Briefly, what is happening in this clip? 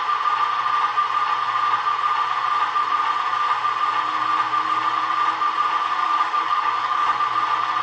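Soundtraxx Tsunami2 decoder's Alco diesel engine sound played through a small ESU Sugar Cube speaker in an HO-scale model locomotive.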